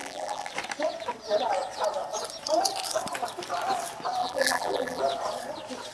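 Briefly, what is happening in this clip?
Chickens clucking repeatedly in short, separate calls, with faint crunches of a crisp snack being chewed.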